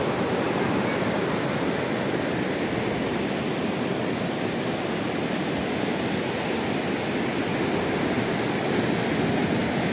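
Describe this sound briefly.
Ocean surf breaking and washing onto a sandy beach: a steady, even rush with no single wave standing out.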